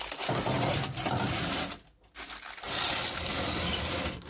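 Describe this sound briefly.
Aluminium foil crinkling and rustling as a foil-covered baking dish is handled, in two long stretches with a short pause between.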